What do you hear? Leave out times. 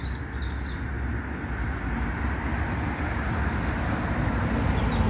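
Small birds chirping and calling in short scattered bursts over a steady low rumble.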